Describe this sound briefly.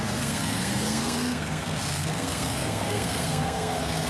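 Demolition derby cars' V8 engines running and revving together.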